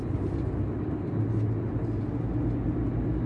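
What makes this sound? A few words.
truck engine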